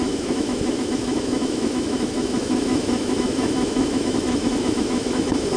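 Steady low droning hum with a hiss over it, and two short clicks close together near the end.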